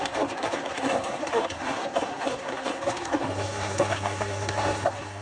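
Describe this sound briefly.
Hotpoint HF8B593 washing machine drum tumbling wet laundry in rinse water during the final rinse.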